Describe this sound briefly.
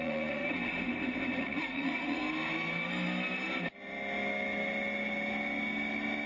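Porsche 911 GT3 race car's flat-six engine heard from inside the cabin.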